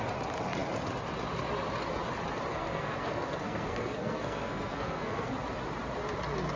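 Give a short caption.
S gauge model trains running on a show layout: a steady rumble of wheels on the track under the constant murmur of a crowded exhibition hall.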